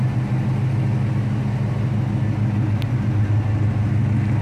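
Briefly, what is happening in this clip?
1984 GMC short-bed pickup's engine running steadily at low revs as the truck rolls slowly past.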